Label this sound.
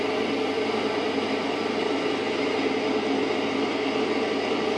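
meat grinder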